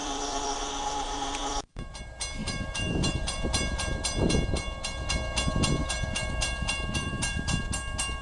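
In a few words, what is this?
crossing bell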